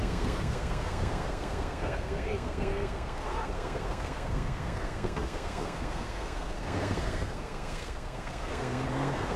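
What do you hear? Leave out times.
Wind buffeting the microphone over water rushing along the hull and wake of a sailboat under way.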